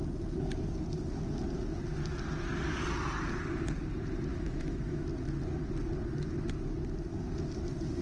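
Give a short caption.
Steady low rumble of wind and tyres heard from a camera on a moving bicycle. Two cars overtake on a damp road.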